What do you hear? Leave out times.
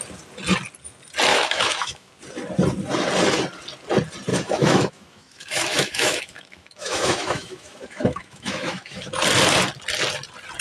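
Crumpled kraft packing paper rustling and crackling in repeated bouts as it is pulled out of a cardboard box.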